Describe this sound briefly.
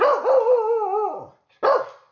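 Dogs barking loudly and aggressively, in a string of spliced clips broken by short silent cuts.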